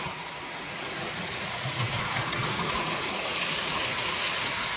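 Hornby 00 gauge model of Toby the Tram Engine running on track with its coaches: a faint motor hum and the rattle of small wheels on the rails, growing louder as it passes from about two seconds in, with a click or two over the rail joints.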